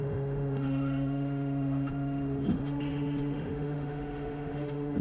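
Hot air rework station's blower running with a steady hum while a power IC is reflowed back onto a phone board. Two sharp clicks, one about halfway and one near the end.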